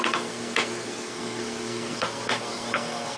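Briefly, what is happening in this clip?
Kittens playing with a string on a wooden floor: scattered quick clicks and taps of paws and claws as they pounce.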